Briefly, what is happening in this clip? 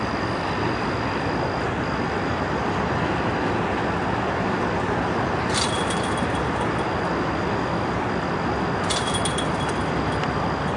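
Steady noise of freeway traffic.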